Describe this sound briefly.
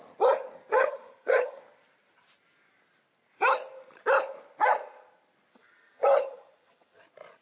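German Shepherd barking in quick runs of several barks, separated by short pauses.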